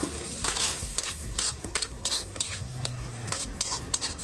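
A metal spatula scraping and knocking against a wok in quick, irregular strokes, stirring fried tofu and shrimp through a sambal sauce that sizzles underneath.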